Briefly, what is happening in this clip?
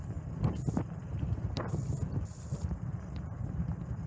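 A bicycle riding over asphalt and paving: a steady low rumble with scattered knocks and rattles as it goes over bumps.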